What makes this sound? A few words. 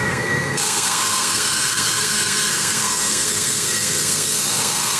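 hammer, belt grinder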